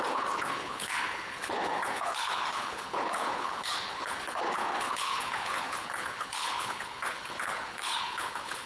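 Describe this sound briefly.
Table tennis rally against a ball robot: a quick, steady run of sharp plastic clicks as topspin balls are fired, bounce on the table and are struck back with a bat faced with XIOM Janus DF 1.5 rubber.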